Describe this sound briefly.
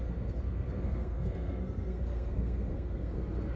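Steady low rumble of a VIA Rail passenger train running along the track, heard from inside the passenger car, with a few faint knocks.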